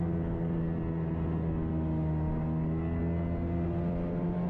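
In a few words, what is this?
outboard motor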